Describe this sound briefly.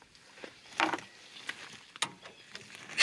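A handheld power tool spinning a socket to run out the half-inch axle-shaft flange bolts on a Dodge Ram 2500 rear hub. It comes in about seven short bursts, each winding up and back down in pitch.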